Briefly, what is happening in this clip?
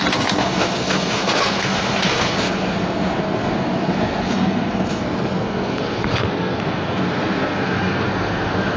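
Car engine and road noise heard inside the cabin while driving slowly.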